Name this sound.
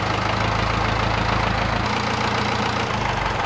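tractor engine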